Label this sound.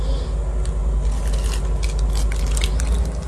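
plastic bag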